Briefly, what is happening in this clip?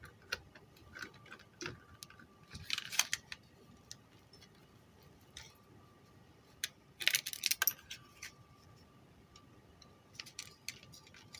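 Irregular small clicks, taps and brief rattles of a screwdriver and plastic parts as a car stereo's front panel is taken apart, with a few denser bursts of rattling along the way. A faint steady high tone runs underneath.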